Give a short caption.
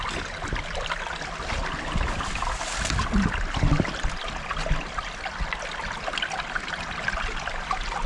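Brook water trickling and running steadily, with several short knocks and clicks scattered through.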